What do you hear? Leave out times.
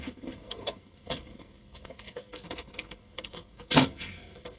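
Handling noises from tools being picked up and turned over: scattered light clicks and rustles.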